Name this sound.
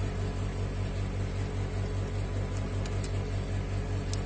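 hum and connector clicks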